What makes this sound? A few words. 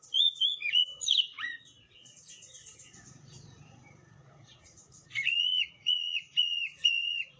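magpie-robin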